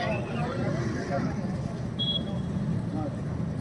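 Street traffic noise from vehicles passing, with faint voices and a short high beep a little over two seconds in.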